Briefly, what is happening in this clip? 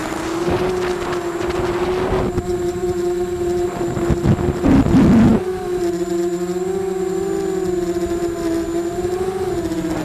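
QAV250 racing quadcopter's brushless motors and propellers whining, heard up close on the craft, the pitch wavering up and down with the throttle. Several times short rushes of wind and prop noise swell over the whine.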